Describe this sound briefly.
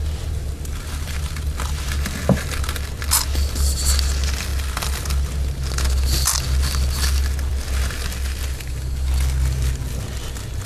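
Scattered scrapes, rustles and sharp clicks from eastern blue-tongued skinks' clawed feet and scaly bodies moving against the camera and grass, over a low steady rumble.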